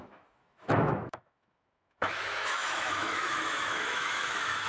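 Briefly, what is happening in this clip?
Two short knocks of wooden boards set down on a workbench.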